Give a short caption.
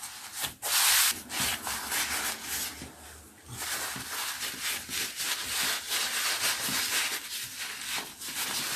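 Hands folding and rolling a terry-cloth kitchen towel on a wooden tabletop: cloth rubbing and brushing against itself and the wood in a string of irregular swishes.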